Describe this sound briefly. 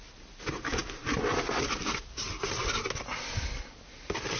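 Cardboard box and plastic packaging being handled: irregular rustling, crinkling and scraping with occasional sharp taps as the box is opened and the paper instruction manual lifted out.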